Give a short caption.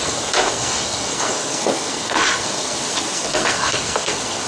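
Egg mixture frying in a pan on a Coleman camp stove with a steady sizzling hiss, while a folding spatula scrapes and taps against the pan in irregular strokes, some of them sharp clicks.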